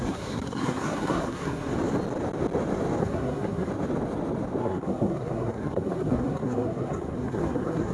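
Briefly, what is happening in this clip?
Motorcycle being ridden along the road: a steady rush of engine and road noise with no clear changes.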